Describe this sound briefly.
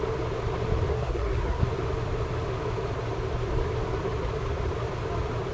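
Khaja (layered maida dough rolls) deep-frying in oil in an iron kadhai: a steady sizzle over a constant low hum.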